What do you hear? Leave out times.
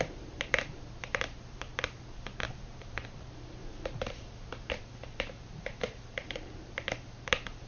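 Long fingernails tapping on a stiff black leather pouch.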